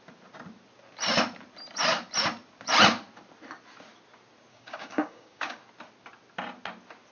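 A screw being driven into the expansion-slot bracket of a PC case to fix a PCIe wireless card in place. It comes as a run of short scraping strokes, about four loud ones a second or two in and fainter ones near the end.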